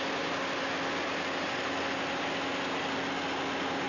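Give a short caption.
Heavy diesel road-paving machinery running steadily while a tipper truck unloads asphalt into a Dynapac paving machine, a dense even engine noise with a steady hum.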